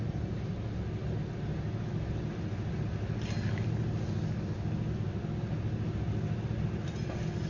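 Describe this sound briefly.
Spiced curry gravy bubbling in a kadai as it comes to the boil, over a steady low hum.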